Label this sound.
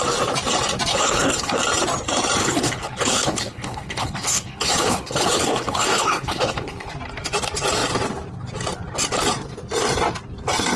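scraping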